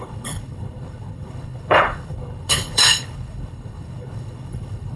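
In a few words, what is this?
cutlery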